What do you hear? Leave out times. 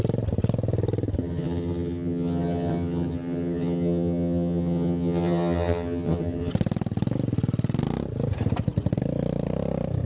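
Vintage trials motorcycle engine revving up and down again and again as the rider works the throttle at low speed, with a few sharp knocks along the way.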